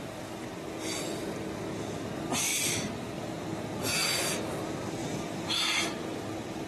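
A woman's short, forceful exhales, one with each ab crunch, about every one and a half seconds.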